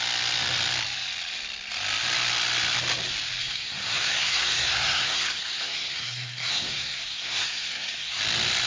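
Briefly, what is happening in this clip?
Corded electric hammer with a pointed chisel pounding the face of a red sandstone block to rough-dress it, a loud harsh rattle in long runs. Between runs the motor briefly winds down with a falling whine.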